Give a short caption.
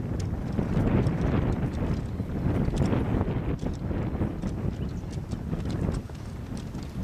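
Hoofbeats of a horse cantering on a sand arena during a show-jumping round.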